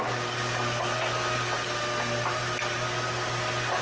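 Plastic wiring-harness connectors clicking and tapping as they are handled in a forklift engine bay: one sharp click just after the start, then a handful of lighter clicks, over a steady hum.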